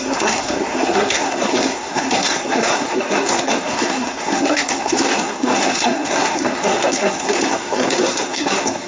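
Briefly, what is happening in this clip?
Beko WMB81445L washing machine's drum tumbling a wet load of clothes during the main wash of a cotton 40°C cycle, a steady churning with frequent light clicks and knocks.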